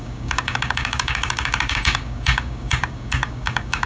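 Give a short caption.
Mechanical keyboard with freshly lubed Gateron Ink Yellow linear switches.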